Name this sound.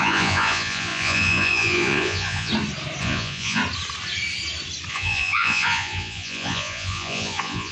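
dog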